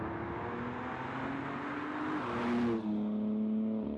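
BMW M2 Competition's 3.0-litre twin-turbo inline-six accelerating past. Its engine note climbs, then drops in two steps about two and a half and three seconds in. It is loudest as the car goes by, then fades near the end.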